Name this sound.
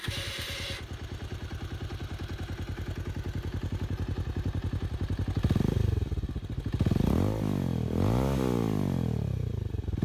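motorcycle exhaust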